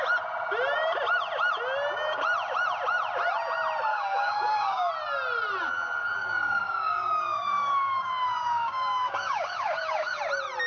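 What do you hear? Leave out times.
Several emergency-vehicle sirens sounding at once.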